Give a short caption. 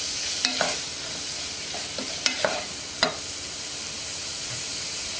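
Cut beef and scallions sizzling in hot oil in a pot, with a wooden spoon scraping and knocking against the pot as they are stir-fried.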